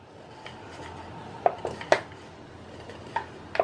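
Rolling pin rolling out dough on a round wooden board, with a soft steady rumble and a few light knocks as the pin and board shift.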